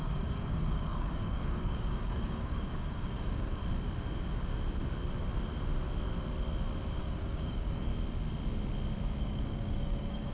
Next to the farm, Insects sound, Traffic sound, CFirecrackers and fireworks, Binaural recordings, Sony PCM D100+ Soundman OKM II
Shalu District, 中75鄉道, 9 October 2017